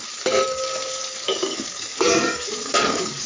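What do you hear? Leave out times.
Chopped onions, tomatoes, dried red chillies and curry leaves sizzling in hot oil in a pan as they are stirred and fried.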